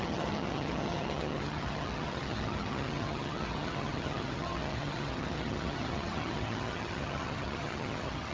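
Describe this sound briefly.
Orion roller coaster's lift hill running as a train climbs: a steady low hum with a faint steady tone.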